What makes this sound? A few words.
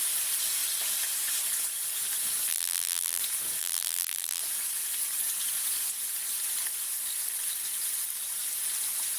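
frying chicken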